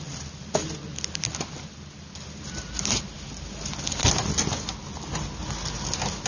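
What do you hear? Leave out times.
Rustling and scattered small clicks in a pet mouse's cage with hay bedding.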